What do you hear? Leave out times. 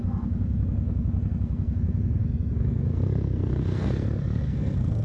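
A sport quad (ATV) engine idling steadily at close range.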